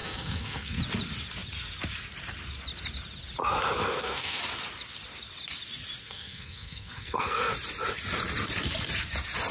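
Elephants grazing: grass rustling as it is pulled and torn up, with a few sudden sharper sounds, the loudest about three and a half seconds in.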